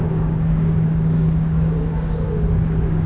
Wittmund, Deutschland - Bells of Wittmund / Glocken in Wittmund
Wittmund, Glocken, Kirche, Kirchenglocken, Ostfriesland, Niedersachsen, Deutschland, Europa, 14:00 Uhr, bells, church, church bells, East Frisia, Lower Saxony, Germany, Europe, 12:00 am